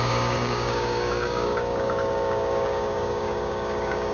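Nespresso capsule coffee machine brewing: its vibration pump buzzes steadily as espresso runs into the glass. There is a click right at the start, and the buzz eases a little about a second in.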